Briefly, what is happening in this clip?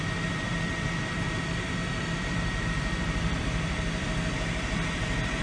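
Steady helicopter engine and rotor noise, a constant hum with a fast low throb, as heard from aboard the aircraft.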